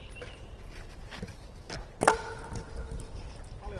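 A wooden kyykkä throwing bat lands with a single sharp clack about two seconds in, then rings briefly with a hollow wooden tone.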